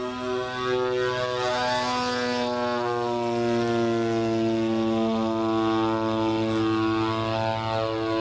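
Twin DLE two-stroke gasoline engines of a giant-scale RC Grumman Albatross model in flight, running steadily at cruise. The drone wavers slightly as the two engines drift in and out of step.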